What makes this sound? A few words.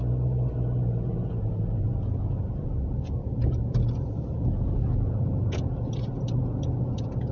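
car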